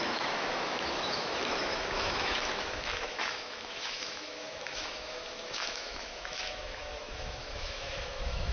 Cerezales del Condado, León, España - Miguel González: Paseo sonoro por el Auditorio de la Fundación Cerezales
Miguel González: Paseo sonoro por el edificio en construcción del Auditorio de la Fundación Cerezales